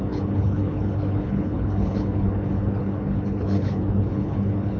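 Pencil writing on a paper workbook page: faint, short scratching strokes as letters of a word are written by hand, over a faint steady low hum.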